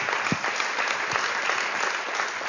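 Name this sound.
applause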